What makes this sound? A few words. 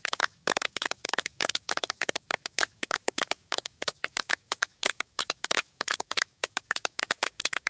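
applause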